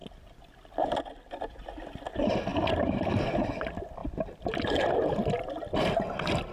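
Water rushing and bubbling around an underwater camera in irregular bursts, about a second in, for a second from two and a half seconds, around five seconds and again near the end, with a cloud of bubbles stirred up.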